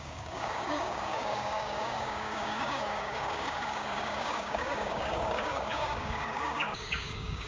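Toy RC dump truck's small electric motor and gearbox whirring steadily as it drives through grass, with the pitch wavering slightly; it cuts off abruptly about a second before the end.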